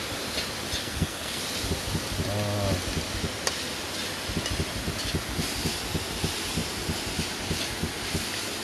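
Food sizzling in a wok over a wood fire, with a metal spoon stirring and scraping against the pan in frequent short clicks.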